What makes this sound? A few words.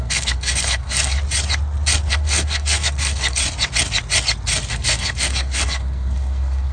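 ferro rod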